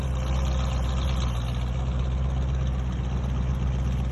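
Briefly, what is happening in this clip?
Lamborghini Urus twin-turbo V8 engine and exhaust running at a steady idle.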